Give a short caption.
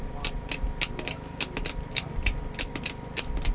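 A jack being worked under a school bus to press a wooden board up against the body.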